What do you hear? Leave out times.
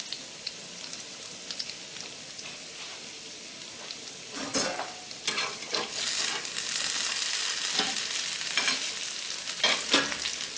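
Diced potatoes and scrambled eggs with ham sizzling as they fry, with a metal spatula scraping and tapping against the pans as the potatoes are turned.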